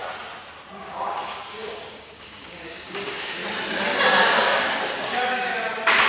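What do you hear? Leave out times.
Indistinct speech echoing in a large hall.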